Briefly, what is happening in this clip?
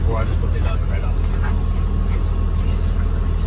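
Steady low drone of a running engine heard inside a tool truck, with a few short clicks and knocks scattered through it.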